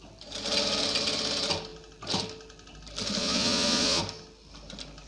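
Electric sewing machine stitching in two runs of about a second each, with a short burst between them.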